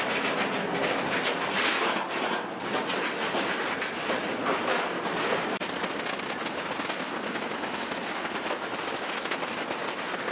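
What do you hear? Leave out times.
Long intermodal freight train of container flat wagons rolling past close by at speed: a steady rushing rumble of wheels on rail, full of rapid clicking and clattering.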